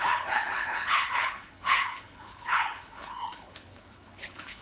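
Newborn puppies, eyes still closed, squealing and crying: one long cry at first, then three shorter cries about a second apart, each fainter than the last.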